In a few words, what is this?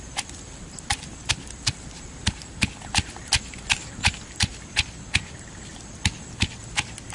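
mortar and pestle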